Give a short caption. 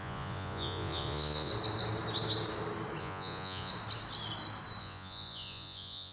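Small birds chirping and singing over a steady low outdoor background rumble.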